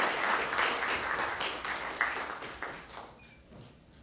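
Audience applauding, dying away about three and a half seconds in; a low thump near the end.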